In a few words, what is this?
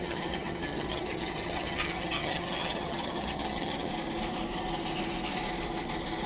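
motor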